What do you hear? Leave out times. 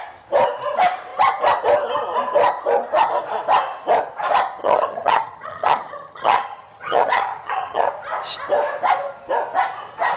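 Many dogs barking together in their kennels, a dense run of overlapping barks with no break.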